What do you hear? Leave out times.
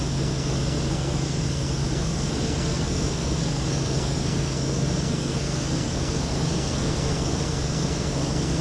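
Helicopter engine and rotor running in steady cruise flight, heard from inside the cabin as an unbroken deep hum and drone at a constant level.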